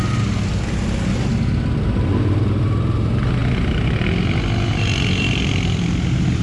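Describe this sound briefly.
ATV (quad bike) engine running under way, its pitch rising and falling with the throttle.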